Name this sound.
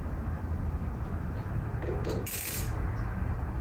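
hand tool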